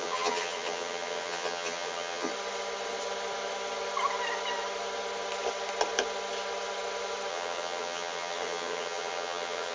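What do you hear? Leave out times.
A small motor's steady hum, made of several even tones. Scattered light clicks and a few short squeaks sound over it.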